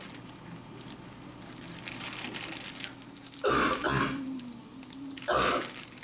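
Short throat noises from a person: a double one about three and a half seconds in and a single one near the end.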